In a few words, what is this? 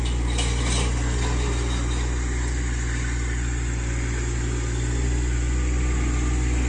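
tractor engine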